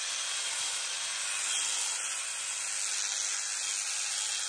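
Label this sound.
hedge trimmer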